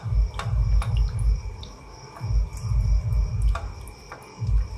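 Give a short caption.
A hand beating ghee by hand in a large steel plate, its palm rubbing and thudding against the metal in three bursts of quick strokes with short pauses between. The ghee is being whipped until light and fluffy.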